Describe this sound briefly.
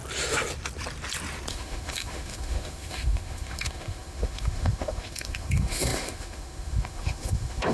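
A person chewing and biting crunchy food.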